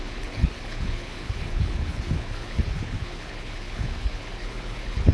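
Spring roll pastry being rolled up by hand on a plate: faint rustling with scattered soft low bumps, one a little louder near the end.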